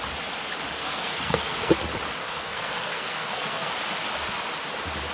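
Steady rushing of water in a rocky mountain stream near a waterfall, with a couple of light knocks about one and a half seconds in.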